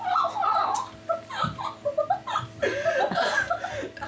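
A teenage boy and girl laughing hard in repeated bursts, with a brief lull just after the middle.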